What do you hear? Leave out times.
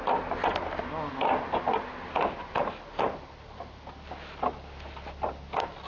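Roof tiles clacking against one another and the roof battens as they are laid by hand.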